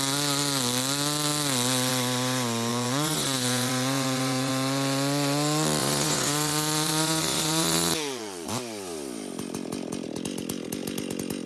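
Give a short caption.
Stihl 034 Super chainsaw, rebuilt with a ported muffler and base gasket delete, running at full throttle with a 20-inch bar while bucking a large log round. The engine note drops as the chain bites in and holds lower and wavering under the load of the cut for most of the time.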